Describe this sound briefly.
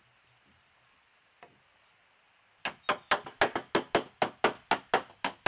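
Hammer driving nails into rough wooden slab boards.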